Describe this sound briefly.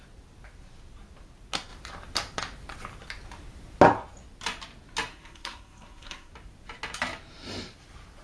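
Plastic storage boxes and medicine bottles being handled on a kitchen worktop: scattered clicks, rattles and knocks.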